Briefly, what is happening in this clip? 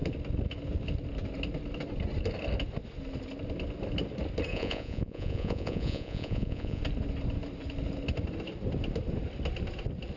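Strong wind buffeting the microphone aboard a sailboat: a loud, gusting rumble with uneven jolts, over a faint wavering hum.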